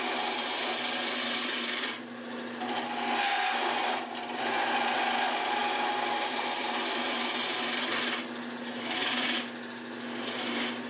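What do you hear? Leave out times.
Gouge cutting a spalted wood blank spinning on a wood lathe: a rough scraping hiss of shavings coming off in repeated passes with short breaks, over the lathe's steady hum. The blank is being rounded over to a bottle-stopper shape.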